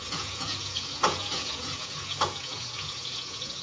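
Ginger sizzling in hot oil in a wok, stirred with a metal spatula that scrapes and knocks against the pan three times.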